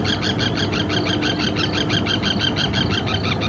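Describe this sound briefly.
Forster's terns calling.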